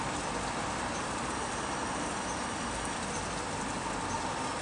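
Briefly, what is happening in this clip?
Steady hum of distant road traffic, an even wash of noise with no distinct events.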